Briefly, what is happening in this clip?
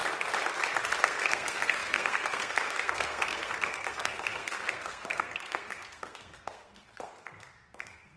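Audience applauding in a recital hall.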